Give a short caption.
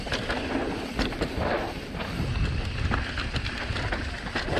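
Mountain bike riding down a rough dirt trail, heard from a rider-mounted camera.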